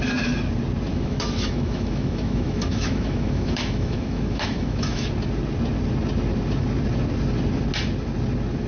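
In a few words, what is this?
stirring spoon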